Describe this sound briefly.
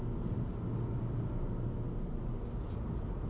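Alfa Romeo Giulietta 1.75 TBi turbocharged four-cylinder petrol engine running steadily under way, heard inside the cabin along with road noise.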